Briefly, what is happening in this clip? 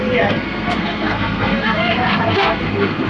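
Passengers talking inside a moving bus, over the steady drone of its engine and road noise in the cabin.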